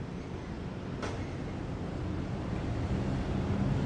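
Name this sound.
level crossing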